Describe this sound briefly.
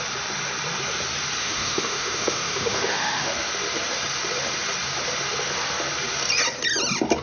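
Bathroom sink tap running steadily with water splashing as a face is rinsed.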